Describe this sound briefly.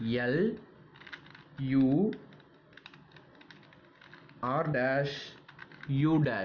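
A plastic 2x2 Rubik's cube being turned by hand: a scatter of small, quick clicks as the layers rotate. Four short spoken phrases come in between and are louder than the clicks.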